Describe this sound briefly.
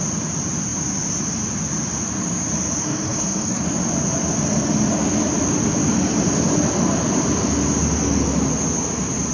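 Steady outdoor background noise: a constant high-pitched hiss over a low rumble of distant traffic.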